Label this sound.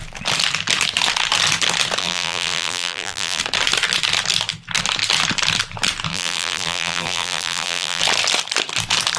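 candy wrapper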